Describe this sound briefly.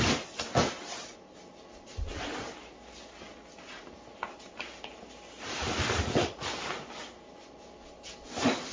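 Irregular rustling of fabric and soft knocks as folded clothes and a zippered fabric storage box are handled and pressed down.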